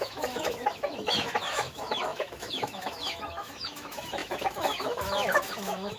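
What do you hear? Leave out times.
A flock of domestic hens clucking continuously, their calls overlapping, with many short sharp clicks mixed in.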